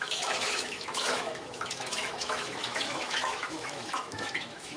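Water poured from a scoop splashing unevenly onto a baby macaque and into a metal basin of water.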